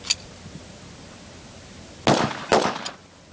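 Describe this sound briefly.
A 1911-style .22 pistol firing eleven shots: two.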